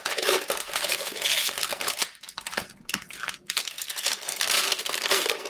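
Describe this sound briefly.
Cellophane wrappers of Panini Prizm cello card packs crinkling and tearing as the packs are handled and opened by hand, in irregular bursts with a few short pauses.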